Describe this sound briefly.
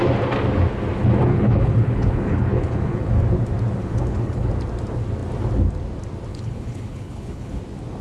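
Thunderstorm.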